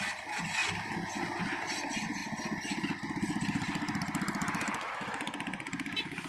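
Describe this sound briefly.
Komatsu PC200 hydraulic excavator's diesel engine running under load as the machine travels on its tracks.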